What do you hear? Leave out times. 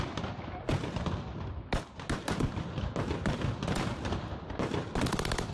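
Gunfire of blank rounds from rifles, many sharp shots in quick, irregular succession.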